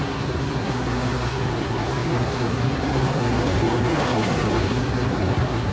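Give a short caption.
BNSF intermodal freight train rolling past on the next track, a continuous loud rumble of steel wheels on rail, over the steady hum of a Metra diesel locomotive idling at the platform.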